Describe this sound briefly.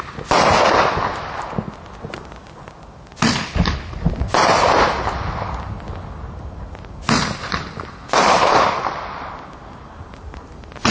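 Five-ball roman candle (Break of Dawn P4015) firing shot after shot.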